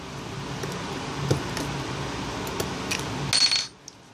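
A sharp metallic clink with a short ring about three seconds in, as metal tweezers are set down on the repair bench. A faint tap comes earlier over a low background hum.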